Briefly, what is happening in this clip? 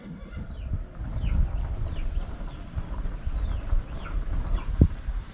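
Pot of water at a rolling boil over a wood fire, a steady bubbling hiss.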